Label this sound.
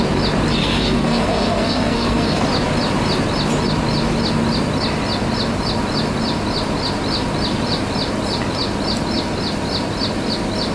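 chirping animal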